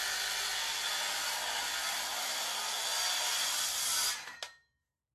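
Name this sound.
circular saw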